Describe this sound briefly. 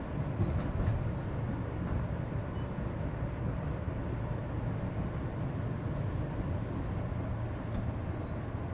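Subway train running along the tracks, heard from inside the car: a steady rumble of wheels on rail, with a few faint clicks.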